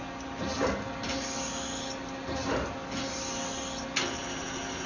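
Turret of a Doosan Lynx 220 LMA CNC turn-mill center indexing between tool stations. Each index is a brief whirring clunk, twice about two seconds apart, over a steady hum of the machine's motors and hydraulics. A high hiss cuts off with a sharp click about four seconds in.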